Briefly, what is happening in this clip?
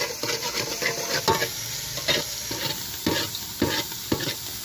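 A metal ladle stirs and scrapes chopped onions frying in oil in an aluminium pot. Irregular clinks and scrapes of the ladle against the pot ride over a steady sizzle.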